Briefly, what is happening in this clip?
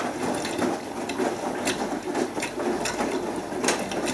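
Beko WMB81445L front-loading washing machine tumbling a wet load of clothes in its drum during the main wash of a cotton 40°C cycle: a steady, busy churning with a dense patter of small clicks and knocks.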